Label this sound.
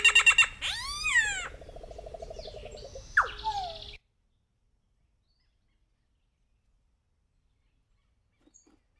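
cacique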